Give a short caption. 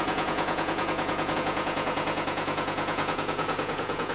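Loud, rapid, even pulsing rattle over a steady hum, which the uploader thinks is the washing machine running.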